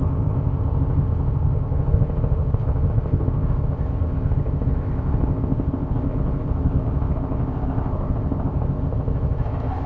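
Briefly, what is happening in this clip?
KTM 690's single-cylinder engine running steadily under the rider off-road.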